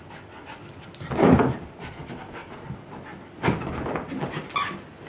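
Shetland sheepdog panting during rough play with a kitten, with a few louder scuffling bursts, the loudest about one and a half seconds in.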